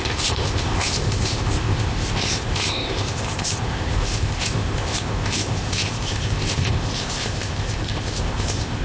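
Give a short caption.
A sheet of origami paper being folded and creased by hand: faint, irregular crackles and crisp little clicks of the paper.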